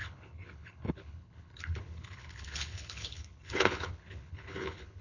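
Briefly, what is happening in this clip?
A person chewing mouthfuls of crisp lettuce salad, with irregular crunches throughout.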